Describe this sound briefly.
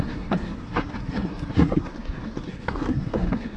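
Hardtail mountain bike clattering over a rough trail: a constant stream of small knocks and rattles over a low rumble.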